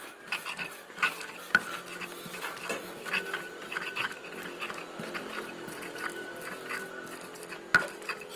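Stone pestle grinding spice paste for peanut sauce in a wide stone mortar, with irregular scraping and tapping and two sharper knocks, about one and a half seconds in and near the end.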